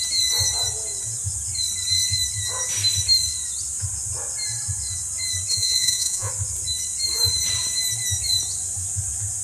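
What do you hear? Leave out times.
Small birds chirping, short calls repeated many times, over a steady high hiss and a low rumble.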